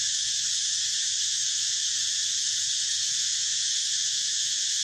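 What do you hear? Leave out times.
Steady, loud chorus of forest insects.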